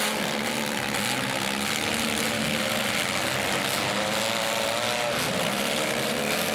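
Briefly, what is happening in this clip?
Several minivan engines revving and running at once in a demolition derby, their pitches rising and falling over one another as the vans accelerate, back up and push.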